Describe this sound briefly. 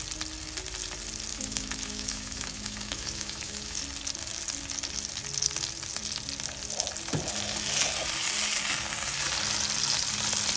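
Wagyu beef steak sizzling in bubbling rendered fat in a preheated copper frying pan on medium heat, a steady hiss.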